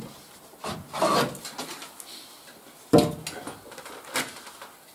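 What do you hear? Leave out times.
Timber stair boards knocking and scraping against each other and the wall as they are shifted into position.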